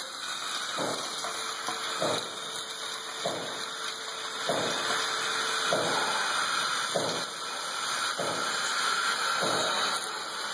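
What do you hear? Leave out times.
Compressed-air-powered industrial vacuum cleaner running: a steady rushing hiss of air through its suction head and hose.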